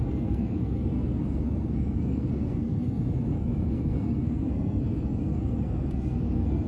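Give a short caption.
Jet airliner cabin noise heard from a window seat during the descent to land: the turbofan engines and the air rushing past the fuselage make a steady low rumble with a faint hum.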